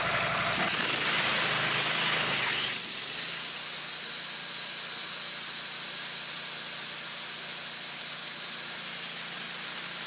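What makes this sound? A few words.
sawmill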